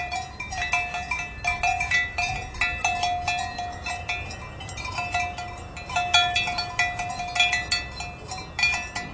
cows with bells, st. gallen
the sound of switzerland... recorded aug 30th, 2008.